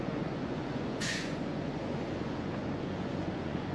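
Semi-truck engine idling with a steady low hum, and a short hiss about a second in.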